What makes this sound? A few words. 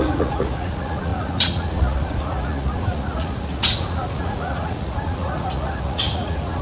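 geese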